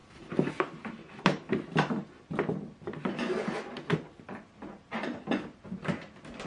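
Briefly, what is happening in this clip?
Irregular clicks, knocks and scrapes of handling: a compact JBL Bar 2.0 soundbar being lifted and set back down on its cardboard box, its cables being moved.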